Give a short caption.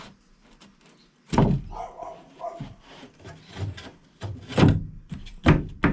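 Irregular dull thumps and knocks of a wooden floor panel being pressed and forced into place by hand.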